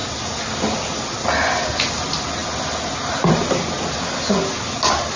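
Steady hiss with a few light knocks and clicks as a plastic water bottle is handled and set down on a counter; the sharpest knock comes about three and a half seconds in.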